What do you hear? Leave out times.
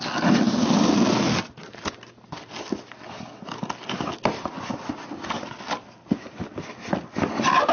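Cardboard shipping box being torn open by hand.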